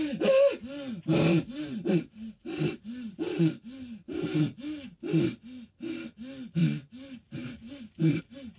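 A man's voice, close on a studio microphone, opening with a loud high-pitched cry and then making rhythmic voiced panting grunts, about three a second, each one rising and falling in pitch. These are a dubbing artist's non-verbal vocal effects for a frenzied, breathless character.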